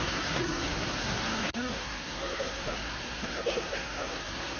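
Steady rushing of a waterfall, with faint voices of people in the background. The sound cuts out for an instant about two seconds in.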